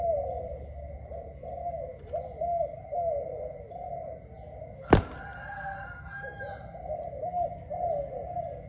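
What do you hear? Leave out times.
Spotted dove cooing.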